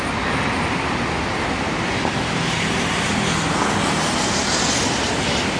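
Steady outdoor rumble of road traffic, with a low engine hum that stands out from about two and a half to four and a half seconds in.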